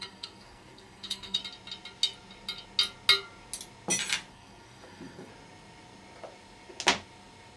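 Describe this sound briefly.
Metal teaspoon clicking and tapping against a knife, the powder tub and the glass neck of a demijohn while Campden powder is measured and tipped into the wine. The clicks are scattered.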